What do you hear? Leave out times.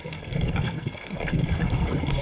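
Scuba diver breathing through a regulator, heard underwater.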